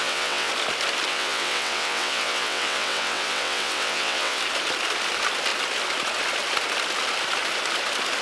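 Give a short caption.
Small waterfall trickling down a rock face: a steady splashing hiss of falling water.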